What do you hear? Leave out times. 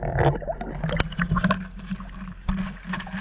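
Shallow sea water sloshing and gurgling around an action camera held at the surface and dipped under, with irregular knocks and splashes.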